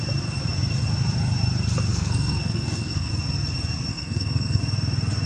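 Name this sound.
insects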